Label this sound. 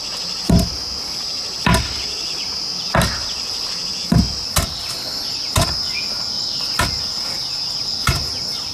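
tool strikes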